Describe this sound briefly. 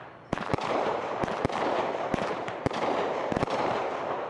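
Phantom Fireworks 'Red, White and Boom' 200-gram, 16-shot consumer cake firing.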